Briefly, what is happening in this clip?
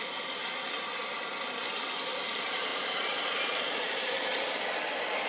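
Henglong 1:16 Tiger I RC tank driving on asphalt: the whine and rattle of its small electric drive motors, gearboxes and tracks, getting louder as it comes closer.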